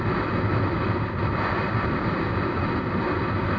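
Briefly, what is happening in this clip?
Steady wind noise buffeting the camera's microphone on a moving motorcycle at cruising speed, with the motorcycle's engine running evenly underneath.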